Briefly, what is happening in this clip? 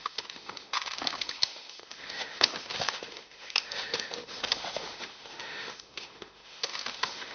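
Cardboard and plastic packaging rustling and crackling, with many irregular clicks and light knocks, as a toy robot is worked out of its cardboard insert by hand.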